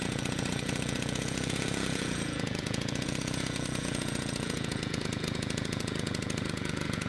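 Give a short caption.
Vintage Jacobsen 321 two-stroke lawn mower engine, about 3 horsepower, running on a mini bike with a rapid, even firing.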